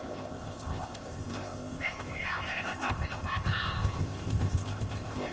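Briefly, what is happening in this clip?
Horses moving on a dirt arena, their hoofbeats under a background of crowd voices and shouts.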